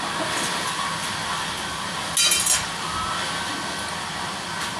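A short, sharp metallic clink about two and a half seconds in, over a steady background hiss.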